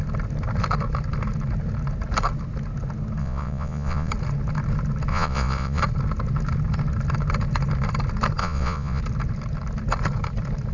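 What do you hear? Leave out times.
Steady low rumble of a Schwinn dog bike trailer rolling over pavement behind a bicycle, carried through the trailer into the camera, with an occasional knock and rattle as it goes over bumps.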